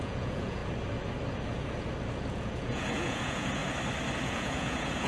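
Parked city buses idling: a steady low engine rumble with a constant hiss over it, which grows brighter about two and a half seconds in.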